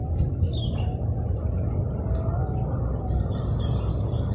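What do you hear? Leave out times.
Wild birds chirping with many short, scattered high calls, over a steady thin high-pitched tone and a low steady rumble.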